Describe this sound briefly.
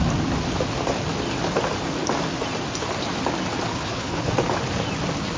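Steady rain falling on wet brick pavers and garden plants: an even hiss dotted with scattered single drops ticking close by.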